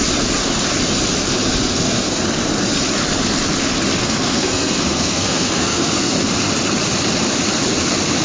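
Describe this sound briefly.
Water pouring from culvert pipes into a small stream, a steady loud rush of falling and churning water.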